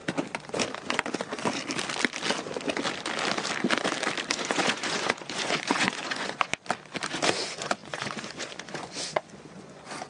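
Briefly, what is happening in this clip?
Thin plastic bags crinkling and rustling as they are handled.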